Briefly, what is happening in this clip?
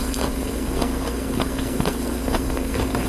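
Close-up mouth sounds of someone chewing a mouthful of Burmese tea leaf salad, faint, with scattered crunches and wet mouth clicks.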